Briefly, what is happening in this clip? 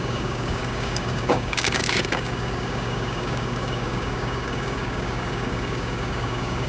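Pieces of the mast's smashed internal cable conduit being pulled and shaken out of the foot of a yacht mast: a couple of sharp clicks.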